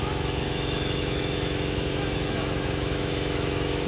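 A machine or motor running steadily: a constant drone of fixed pitch that does not rise or fall, and stops abruptly at the end.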